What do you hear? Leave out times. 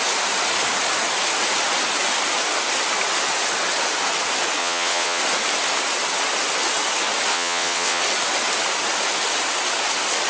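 Steady rain falling, an even hiss with no thunder claps.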